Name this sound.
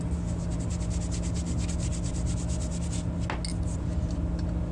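wiping and handling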